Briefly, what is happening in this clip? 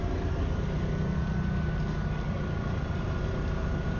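A motor running steadily: a low rumble with a thin, steady whine above it.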